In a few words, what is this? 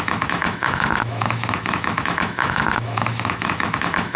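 sound loop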